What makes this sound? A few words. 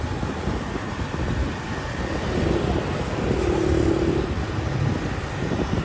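traffic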